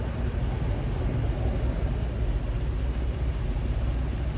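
Wind buffeting the microphone outdoors: a steady, gusty low rumble with a light hiss above it.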